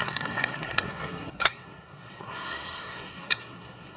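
Hot tea poured from a vacuum flask into a cup, gurgling for about a second and a half, then a sharp click, the loudest sound, with a second click near 3.5 s.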